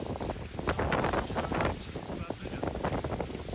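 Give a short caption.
Wind buffeting the microphone over the rush of waves along a sailing yacht's hull in a choppy sea.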